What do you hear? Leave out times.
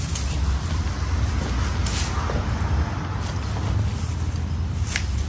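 Garden loppers snipping through dry, dead plant stalks again and again at an uneven pace, with the rustle of the dry foliage being pulled away. A steady low hum runs underneath.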